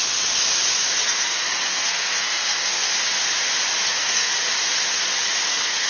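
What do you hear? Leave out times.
Heavy rain pouring down and pelting a corrugated sheet-metal roof.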